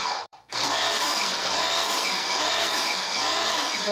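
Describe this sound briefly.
Toolcy electric pressure washer driving a foam cannon with a 1.1 orifice.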